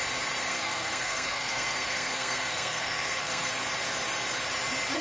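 Steady whirring hiss of a film projector running. A brief low hum of a voice comes in near the end.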